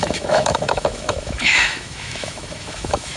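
Close knocks and rustling on the phone camera as a playful dog pushes its face against it, the sharpest knock coming under a second in. A short breathy hiss follows about two seconds in, then only faint outdoor background.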